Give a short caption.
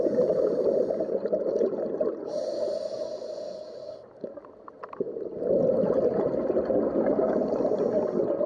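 Scuba diver breathing through a regulator underwater: a hiss on each inhale and a long rush of exhaled bubbles, about five breaths in all, each exhale starting suddenly and fading away.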